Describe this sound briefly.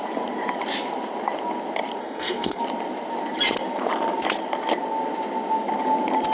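Pygmy marmosets giving very high, short chirps, with a few sharp knocks as they handle and climb on the hollow plastic treat station around the camera.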